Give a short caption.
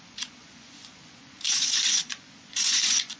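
Hasselblad 1000F medium-format camera being worked by hand.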